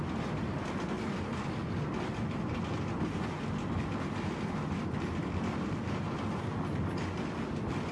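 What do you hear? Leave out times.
Tram running along its rails, heard from inside the car: a loud, steady running noise of wheels on track and motors.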